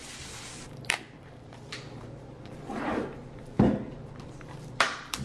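A cardboard MacBook Pro retail box being handled on a wooden tabletop: a sliding rub early on, a few sharp taps, and a heavier knock about three and a half seconds in.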